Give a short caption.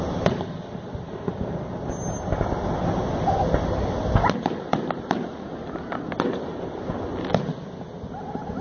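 Aerial fireworks shells bursting overhead.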